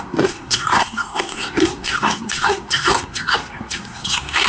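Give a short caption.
Hard ice being bitten and chewed close to the microphone.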